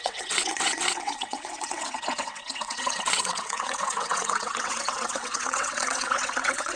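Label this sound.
water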